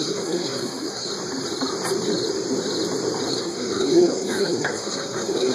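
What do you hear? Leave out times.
Crickets chirping steadily, short high chirps repeating at an even pace.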